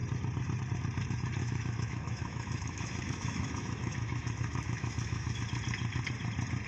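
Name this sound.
tourist train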